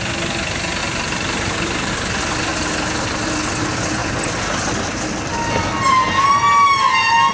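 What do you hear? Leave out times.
Takachiho Amaterasu Railway's open tourist cart running along the track and passing close by, its engine and running gear growing steadily louder as it approaches.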